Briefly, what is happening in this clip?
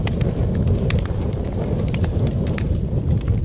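Wood fire in a fireplace crackling, with frequent small clicks and several sharper pops, over a steady low rumble.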